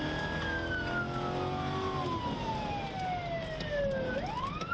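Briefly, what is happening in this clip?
Police siren on wail, heard from inside a moving patrol car.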